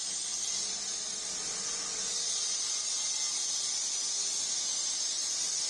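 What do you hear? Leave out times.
A steady, high-pitched whirring hiss like a small fast motor running.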